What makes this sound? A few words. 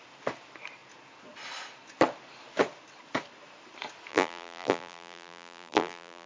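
clicks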